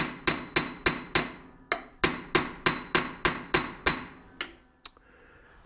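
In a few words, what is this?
hammer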